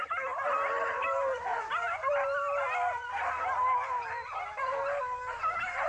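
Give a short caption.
A pack of beagles baying together, many voices overlapping without a break: the hounds in full cry running a rabbit.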